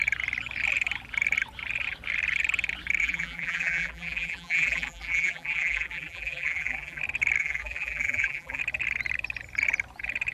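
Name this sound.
frogs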